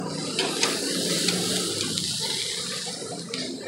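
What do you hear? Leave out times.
Pork chops sizzling on a barbecue grill, a steady hiss, while metal tongs turn them with a few light clicks.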